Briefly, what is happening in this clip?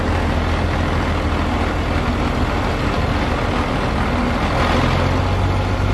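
Vintage farm tractor engine running steadily under way, heard from the driver's seat.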